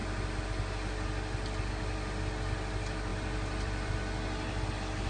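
Diesel engine and hydraulics of a Grove GMK5120B all-terrain crane running steadily, a low rumble with several steady tones over it, heard from inside the cab. The telescoping cylinder is being retracted under emergency operation.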